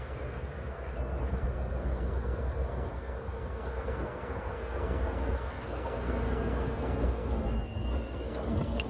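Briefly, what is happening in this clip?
Diesel engine of a Komatsu mini bulldozer running under load as it pushes sand, with a dump truck's engine running alongside.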